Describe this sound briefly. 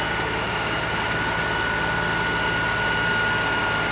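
LS XR3135 compact tractor's diesel engine running steadily.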